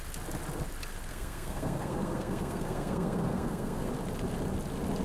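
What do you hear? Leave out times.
Thunderstorm: steady rain with rumbling thunder.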